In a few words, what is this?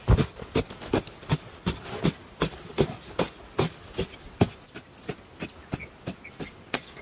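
digging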